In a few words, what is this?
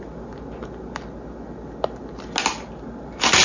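plastic bag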